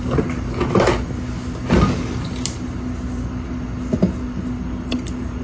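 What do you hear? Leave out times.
Small screwdriver working the tight screws on an HP Z Turbo Drive card's metal heatsink bracket: irregular light clicks and scrapes of metal on metal, over a faint steady hum.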